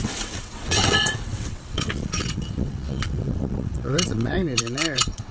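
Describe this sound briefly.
Rummaging by hand through cardboard boxes of metal parts and small motors: repeated clinks, knocks and cardboard scraping and rustling.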